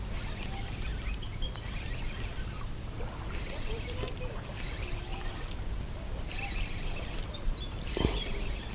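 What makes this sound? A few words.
fishing reel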